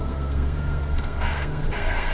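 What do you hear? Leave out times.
Jeep Wrangler TJ engine running steadily at low revs as it crawls over a rutted off-road trail, with scattered knocks and clunks.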